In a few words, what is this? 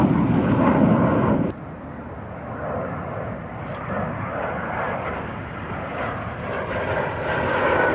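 jet aircraft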